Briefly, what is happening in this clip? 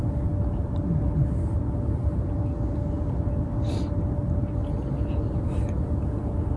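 Outdoor ambience: a steady low rumble with a faint constant hum, and faint distant voices now and then.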